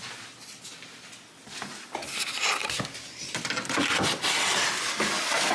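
Plastic pet-door cover being unlatched and pulled out of its frame: clicks and plastic clatter starting about two seconds in, loudest around four seconds.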